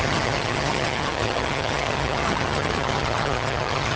菓葉村, Huxi Township - On the bank
On the bank, Tide, Near the fishing port
Zoom H2n MS +XY